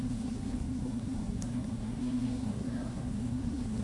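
A steady low electrical hum, one fixed tone over a low background rumble, with a few faint ticks.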